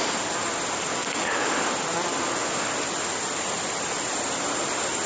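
Bush crickets chirring in a steady, high-pitched chorus.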